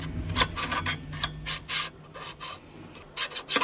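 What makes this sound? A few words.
milling machine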